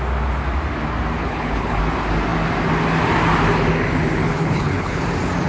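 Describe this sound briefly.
Road traffic going by on the village street: two vehicles pass.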